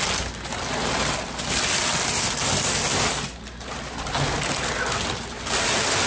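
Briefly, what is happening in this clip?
Clear plastic wrapping crinkling and rustling as it is pulled off a bass drum, in several loud surges.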